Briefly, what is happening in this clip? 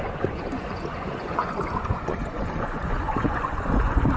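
Steady wash of a small stream's flowing water, heard underwater through a GoPro's housing.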